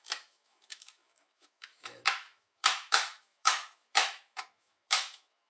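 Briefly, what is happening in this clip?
Snap clips of an HP Pavilion 15 laptop's bottom cover clicking into place one after another as the cover is pressed shut along its edge: about a dozen sharp clicks at irregular spacing.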